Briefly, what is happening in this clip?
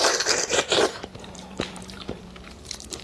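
Raw botan shrimp shells crackling and clicking as they are peeled apart by hand close to the microphone, with three louder stretches of crunching.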